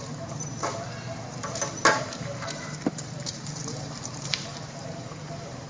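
Steady low outdoor background hum with scattered short clicks and taps; the sharpest click comes about one and a half seconds in.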